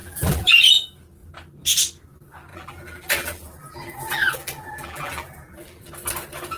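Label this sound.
budgie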